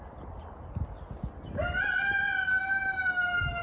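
A rooster crowing once: a single long, drawn-out call that starts a little before halfway, rising briefly at its onset and then sinking slightly in pitch toward its end.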